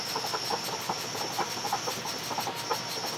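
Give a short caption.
Parts of a disassembled electric motor being handled on a workbench.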